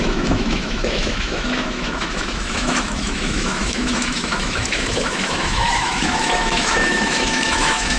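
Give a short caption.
Hands brushing and swiping wet snow off a car's roof, windows and bodywork, many small scraping and crunching ticks.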